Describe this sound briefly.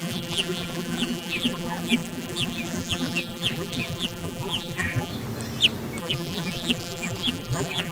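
American robin nestlings begging.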